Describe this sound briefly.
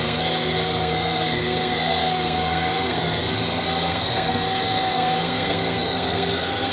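Tractor running at a steady engine speed while pulling a tedder through grass, a constant drone with a few fixed pitched tones and no change in revs.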